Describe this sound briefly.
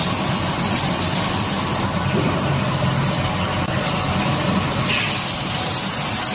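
Automatic glass-jar CNC two-colour screen printing machine running: a steady mechanical hum and whir.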